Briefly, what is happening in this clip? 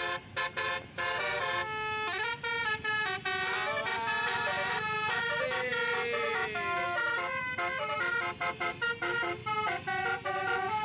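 A tour bus's basuri telolet horn playing a tune of quick stepped notes, repeated over and over, over a low hum of engines.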